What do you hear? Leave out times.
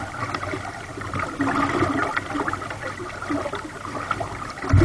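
Kayak paddle strokes.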